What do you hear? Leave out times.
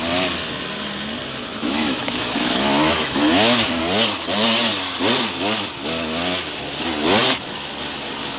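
Off-road motorcycle engine heard from on the bike, revving up and dropping back again and again as the throttle is worked along the trail. A few sharp knocks cut through it.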